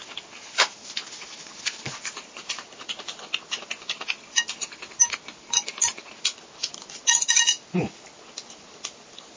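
Chopsticks clicking and clinking against a glass bowl of noodles: scattered light taps with a few ringing clinks, the loudest cluster about seven and a half seconds in.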